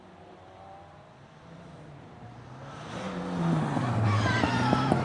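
Rally car engines at a chicane: a faint engine note at first, then about three seconds in a car comes close and loud, its engine pitch dropping as it takes the turn. A run of sharp cracks follows near the end.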